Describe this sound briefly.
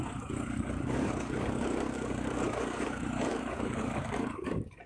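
Motorcycle engine running steadily while the bike rides over a rough stone and dirt track.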